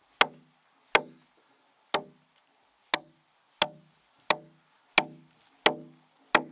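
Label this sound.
wood chopping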